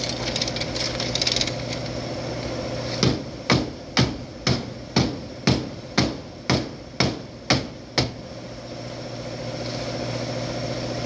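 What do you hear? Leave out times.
Hammer blows on the damaged sheet-metal rear body of a Hyundai Sonata being straightened.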